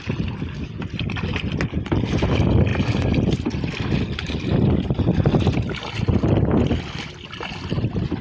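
Wind rumbling on the microphone, swelling and easing, over water splashing as a wooden paddle strokes alongside a small outrigger boat.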